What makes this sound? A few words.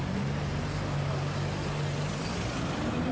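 car engine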